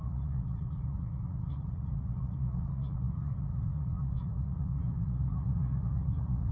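Steady low rumble of engine and road noise inside a vehicle's cab at highway speed.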